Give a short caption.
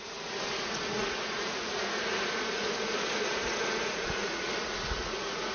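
A mass of honey bees humming in an open hive's brood box.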